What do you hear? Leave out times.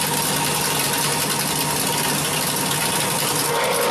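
Pontiac Firebird drag car's V8 idling steadily.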